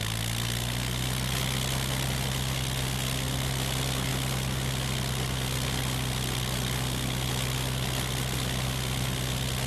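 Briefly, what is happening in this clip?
Seven-cylinder Gnome rotary aero engine turning a propeller on a test stand.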